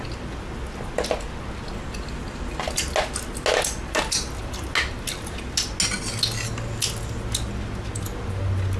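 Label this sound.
cutlery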